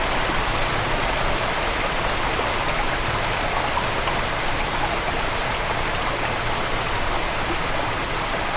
Crystal Bridges Museum of American Art, Bentonville, Arkansas, USA - Crystal Bridges Bridge
Ambient and geophone recording from a bridge on the grounds of the Crystal Bridges Museum of American Art. Ambient recording fades out to reveal geophone recording from bridge over a creek that cascades out from under one of the museum buildings.
Arkansas, United States